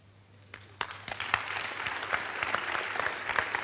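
Audience applause: after a brief hush, many hands start clapping about half a second in and keep going steadily.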